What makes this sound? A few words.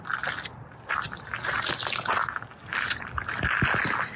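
footsteps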